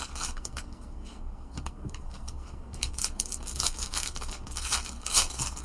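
Foil wrappers of Prizm football card packs crinkling and crackling as they are handled and torn open by hand, sparse at first and busier in the second half.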